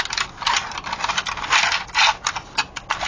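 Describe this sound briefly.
Plastic toy ambulance being handled: irregular sharp clicks and short rattles as its hinged plastic rear door and parts are opened, moved and snapped back.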